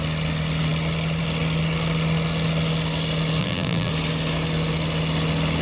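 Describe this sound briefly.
Antique tractor's engine pulling a weight-transfer sled.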